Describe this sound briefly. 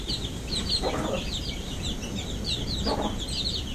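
Chickens clucking.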